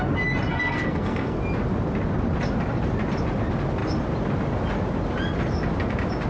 Voie Romaine, Saint-Georges-lès-Baillargeaux, France - Château deau
MS SCHOEPS/ MicroMic/ ZOOM H6